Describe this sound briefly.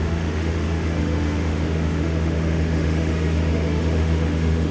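Diesel engine of a heavy semi truck hauling a tank on a lowboy trailer, running steadily at low speed as it creeps closer.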